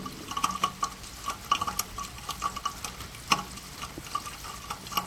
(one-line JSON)
{"title": "backyard - backyard, rain drops in eaves gutter", "date": "2008-08-10 17:00:00", "description": "quiet sunday, it's raining, rain drops falling down the eaves gutter, playing the sound of this afternoon. 10.08.2008 17:00", "latitude": "52.49", "longitude": "13.42", "altitude": "45", "timezone": "Europe/Berlin"}